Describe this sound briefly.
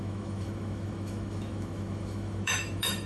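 Metal spoon and fork clinking and scraping on a plate while food is scooped up.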